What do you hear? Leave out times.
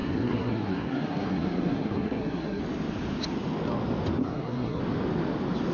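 Steady rush of fast, turbulent river water below a weir, mixed with wind on the microphone.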